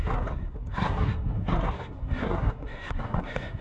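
Irish Sports Horse moving at speed on a sand gallop track: rhythmic hoofbeats on the sand and the horse's breath blowing out in time with its strides.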